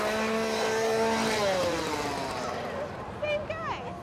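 A small engine revved hard and held at a steady high pitch for about a second and a half, then winding down and fading.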